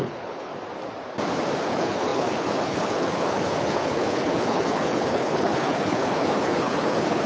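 Fast river running high over rocks, a steady rush of white water that turns suddenly louder about one and a half seconds in.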